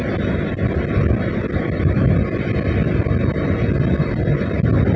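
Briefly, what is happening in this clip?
Wind buffeting the microphone over a sport motorcycle's engine while riding at road speed.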